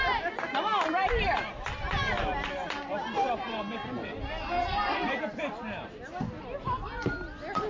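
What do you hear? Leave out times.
Overlapping voices of spectators and players talking and calling out at a softball field.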